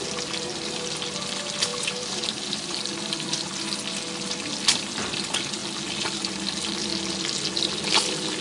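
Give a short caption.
A steady crackling hiss like sizzling from a stainless steel pot, with scattered clicks and a few louder knocks as gloved hands stir in it and lift out a soaked cloth.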